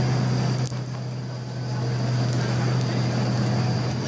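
Bus engine and tyre noise heard from inside the cabin while cruising at steady speed: a loud, even low drone with a hiss of road noise.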